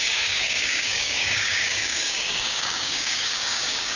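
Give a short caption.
Bachmann N scale Santa Fe 4-8-4 Northern steam locomotive running around the track: its small electric motor and gearing whir, with a steady high hiss of the wheels on the rails.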